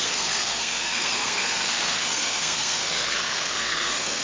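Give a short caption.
RimSpray GFRC Mini spray gun spraying GFRC concrete premix, its air-atomised stream making a steady hiss.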